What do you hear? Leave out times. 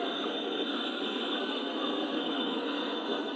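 Lionel Legacy O-scale diesel locomotives rolling past: the steady running sound from their onboard diesel engine sound systems mixed with wheel noise on the three-rail track, with nothing below a fairly high floor of small speakers.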